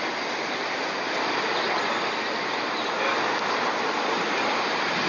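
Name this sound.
noise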